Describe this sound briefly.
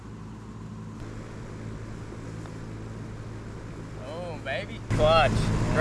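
A steady low mechanical hum at a few even pitches runs throughout.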